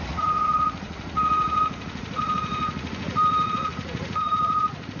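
Work vehicle's reversing alarm beeping about once a second, a single steady high-pitched tone, over the low rumble of a diesel engine running.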